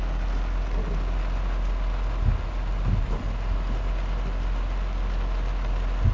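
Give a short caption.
Steady hiss of heavy rain on the car and floodwater flowing across the road, heard from inside the car, with a constant low hum underneath and a few soft low thumps scattered through.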